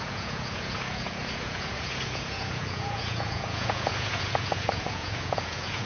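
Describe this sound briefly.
Outdoor ambience dominated by a steady, high insect drone over a low rumble.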